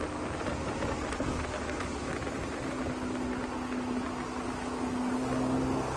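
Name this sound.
car engine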